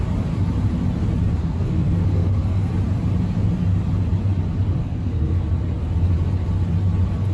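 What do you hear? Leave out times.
Steady low rumble and hum inside an oil tanker's wheelhouse as the ship runs through heavy storm seas.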